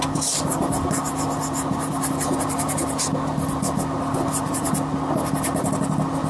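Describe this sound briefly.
Flat paintbrush scrubbing acrylic paint onto insulation foam: faint, scratchy brush strokes in quick succession, over a steady low hum.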